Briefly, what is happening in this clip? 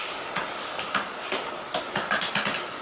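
Typing on a laptop keyboard: irregular keystrokes in short quick runs.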